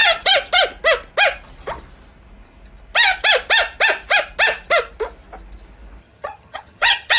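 Pomeranian puppy yapping: rapid high-pitched yips, about five a second, in runs of eight to ten with short pauses between.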